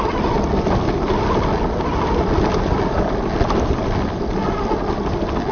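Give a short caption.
Super73 RX fat-tire electric bike being ridden over a bumpy, wet grass field: a steady rushing noise of riding, with a few faint knocks from the bumps.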